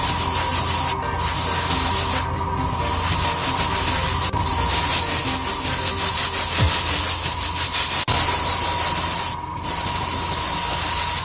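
Steady hissing air from an airbrush and a spray booth fan, with a low hum and a thin steady whine under it. The hiss cuts out briefly about five times.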